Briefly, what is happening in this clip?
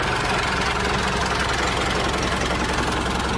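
Tractor diesel engine sound running steadily with a low pulsing rumble, laid over a toy model tractor.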